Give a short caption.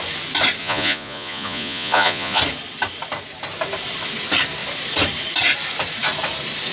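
Chopped cabbage sizzling as it is stir-fried in a pan.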